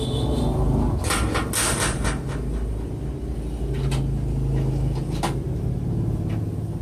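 Clicks and knocks from hands handling stacked audio equipment, loudest in a cluster about one and a half seconds in, with scattered single clicks after, over a steady low hum.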